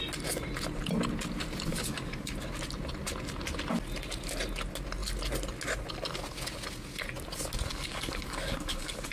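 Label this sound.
chewing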